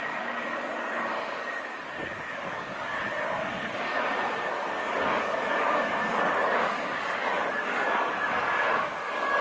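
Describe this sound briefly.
Airbus A320 jet engines on final approach with the landing gear down.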